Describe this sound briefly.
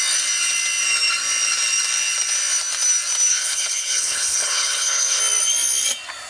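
Cordless circular saw cutting through a polycarbonate greenhouse panel.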